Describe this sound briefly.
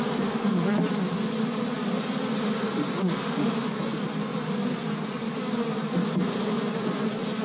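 Honey bees buzzing at a busy hive entrance: a steady hum of many wingbeats, swelling briefly louder several times as single bees pass close to the microphone.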